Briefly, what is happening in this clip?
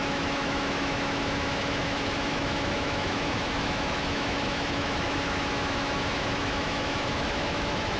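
Steady rush of air and hiss at the onboard camera's microphone on a flying RC plane, under a faint, even electric motor and propeller whine.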